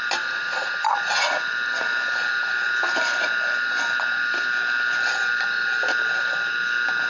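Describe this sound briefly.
Light clicks and knocks of small objects being handled, scattered irregularly over a steady high-pitched tone.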